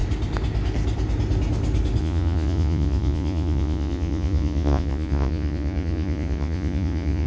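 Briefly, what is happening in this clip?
Strong wind buffeting the microphone: a low, uneven rumble that runs on without a break.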